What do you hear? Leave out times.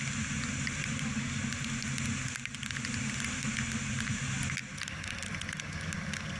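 Heavy wind rushing and buffeting over an action camera's microphone on the deck of a fast-moving patrol boat, a deep rumble with hiss on top and many sharp crackling clicks.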